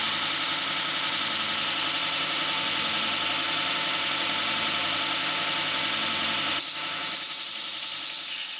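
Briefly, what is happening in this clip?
Robert Sorby ProEdge belt sharpener running: a steady motor hum under a loud grinding hiss that dips and comes back several times as the steel is pressed on and lifted off the belt. The spine of a carbon-steel Mora 510 knife is being ground flat to a square 90-degree edge.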